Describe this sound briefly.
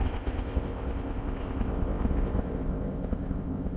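Minotaur I rocket's solid-fuel motor during liftoff and climb.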